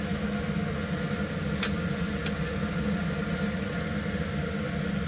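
Laminar flow hood's fan running with a steady hum, with a few light clicks from handling the containers and tools.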